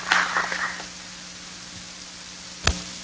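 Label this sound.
audience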